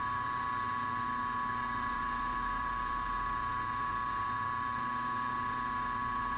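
Benchtop milling machine running at its top spindle speed of about 2500 RPM, a steady whine that holds unchanged throughout.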